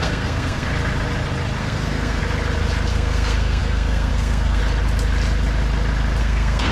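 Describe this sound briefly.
Engine of a Moffett truck-mounted forklift running steadily.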